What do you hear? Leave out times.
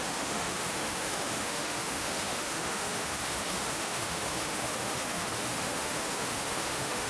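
Heavy rain falling steadily on a pine forest, a constant even hiss.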